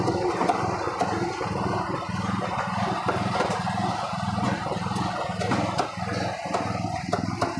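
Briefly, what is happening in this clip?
A steady, low engine-like drone runs throughout.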